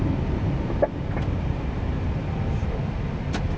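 Steady low rumble inside an Airbus A320neo cockpit as the airliner taxis off the runway after landing, with a few brief clicks.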